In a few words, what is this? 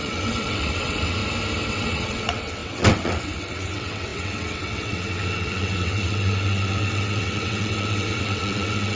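water tap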